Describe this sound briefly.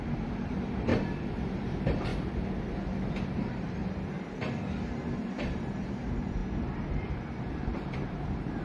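Red-and-grey LHB passenger coaches of a departing express rolling past on the platform line.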